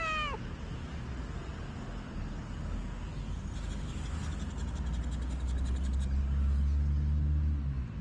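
A ginger cat's meow ending about half a second in. Then a road vehicle's engine runs close by, a steady low hum that grows louder over the second half and dips slightly in pitch near the end.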